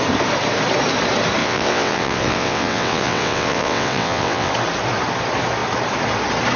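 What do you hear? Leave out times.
Toy model trains running on three-rail tinplate track: a steady rumble of wheels on the rails, with a low steady hum underneath.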